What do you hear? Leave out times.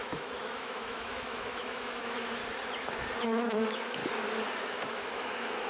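Honeybees buzzing over an open hive, a steady hum.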